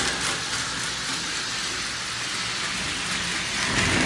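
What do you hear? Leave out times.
Prewar Lionel tinplate electric toy trains running: a steady whirring clatter of their motors and wheels on the tinplate track.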